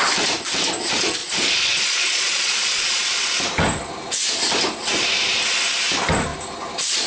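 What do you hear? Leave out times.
Homemade pneumatic power hammer with a steam-hammer linkage: a loud steady hiss of exhausting compressed air, blamed on an exhaust muffler whose threads don't hold.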